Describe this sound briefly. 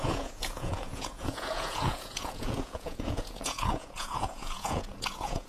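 Close-miked biting and chewing of fluffy freezer-frost chunks: a continuous run of crisp, irregular crunches.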